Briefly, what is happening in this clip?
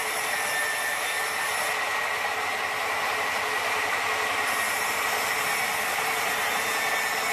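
Large log band saw running and cutting through a log: a loud, steady machine noise with a steady high whine.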